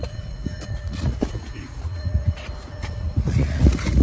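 A few scattered light knocks and shuffling, with a low rumble, as a man climbs into a car's driver seat.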